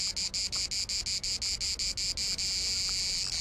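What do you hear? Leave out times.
A single cicada calling with a fast, even train of clicks.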